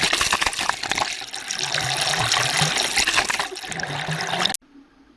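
Water splashing and churning around an underwater camera near the surface, full of bubbling crackle, with a low hum that comes and goes. It cuts off suddenly about four and a half seconds in to a faint, even underwater hiss.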